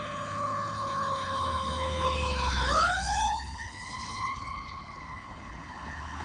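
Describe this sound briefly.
Fire apparatus siren wailing.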